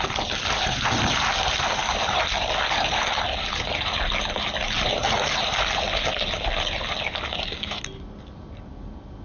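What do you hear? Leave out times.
A silicone-coated balloon whisk beats softened butter with sugar and salt in a glass bowl, creaming it until pale and fluffy.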